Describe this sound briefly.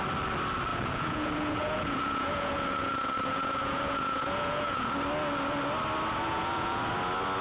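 Dwarf race car's motorcycle engine heard from inside the car at racing speed.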